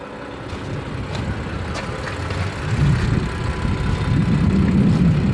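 BMW M4's 3.0-litre twin-turbo straight-six idling, growing louder about three seconds in, with a few light clicks.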